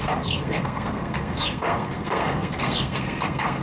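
PVC electrical tape being pulled off the roll in short rasping pulls while wrapping a wire joint, the two loudest about two seconds in. Birds chirp in the background.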